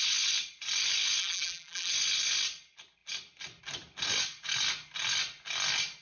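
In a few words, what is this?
impact wrench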